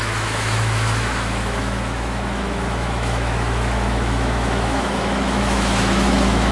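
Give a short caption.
Steady low mechanical hum from a running motor or engine, growing gradually louder.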